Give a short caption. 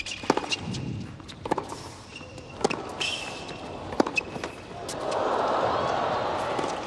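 Tennis ball struck by racquets and bouncing on a hard court.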